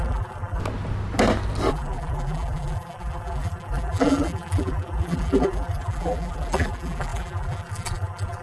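Close-miked eating with the hands: chewing and fingers picking at fried chicken and rice on plastic plates, giving scattered small clicks and knocks, the loudest about a second in. A steady low hum runs underneath.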